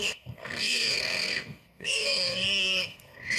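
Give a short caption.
Warthog squealing in distress as a leopard grips it.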